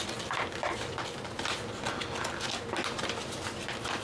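Paper play mat being unfolded: faint, irregular crackles and rustles of stiff paper.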